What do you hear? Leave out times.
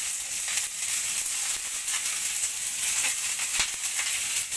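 Hot oil sizzling and crackling steadily in a frying pan.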